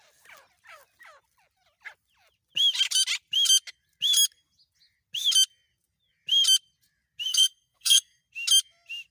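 Grey francolin calling: a run of about ten loud, sharp, high-pitched notes repeated about once or twice a second, after a couple of seconds of soft, quick falling notes.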